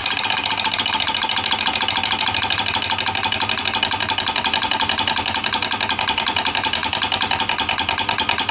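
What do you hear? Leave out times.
Solar Engines Stirling beam engine model running: a fast, even mechanical clatter from its rocking beam, linkages and flywheels.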